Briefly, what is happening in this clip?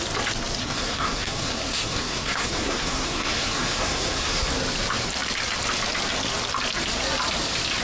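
Battered twigim deep-frying in hot oil: a steady sizzle with many small crackling pops.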